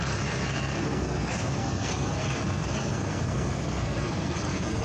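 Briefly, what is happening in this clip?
Steady low rumble of road traffic and engines, holding level throughout.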